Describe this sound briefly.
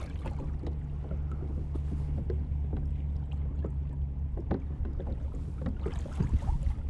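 A motorboat engine running steadily.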